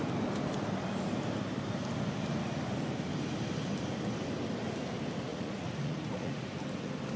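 Steady outdoor background noise, a constant rumbling hiss with no distinct events, and a few faint high chirps now and then.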